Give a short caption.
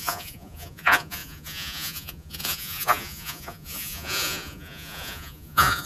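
Pages of a hardcover picture book being turned by hand: soft paper rustles and a few light taps.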